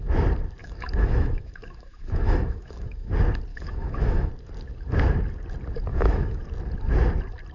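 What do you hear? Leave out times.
Water churned by a swimmer's strokes, heard from under the water.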